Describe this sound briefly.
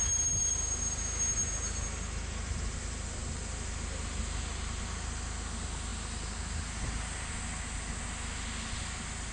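Diesel railcar running along the track with a steady low rumble.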